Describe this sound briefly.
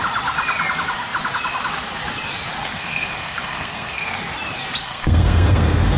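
Birds chirping and trilling repeatedly over a steady, high insect drone.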